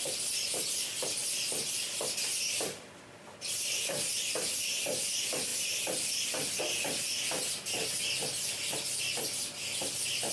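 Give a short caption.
Red modular hexapod robot walking.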